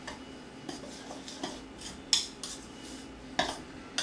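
A utensil stirring dry flour mix in a mixing bowl, scraping and clinking irregularly against the bowl, with two louder clinks in the second half.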